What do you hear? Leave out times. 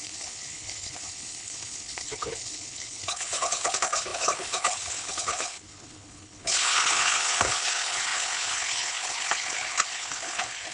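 Hot coconut oil sizzling in a stainless steel pot as chopped garlic, dried red chillies and curry leaves fry in it, with a spatula scraping and stirring.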